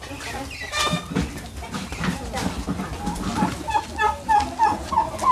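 A domestic hen clucking in a quick run of short, repeated calls in the second half, over faint background chatter.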